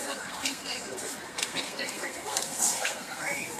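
Voices of nearby people talking over the steady background noise of a busy city street.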